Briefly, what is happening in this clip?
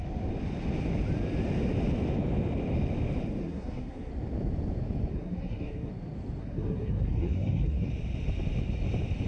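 Airflow buffeting a GoPro's microphone in paraglider flight: loud, gusty wind noise that swells and dips.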